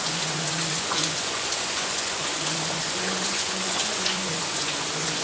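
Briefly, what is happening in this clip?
Steady rain falling, an even hiss with the patter of scattered drops.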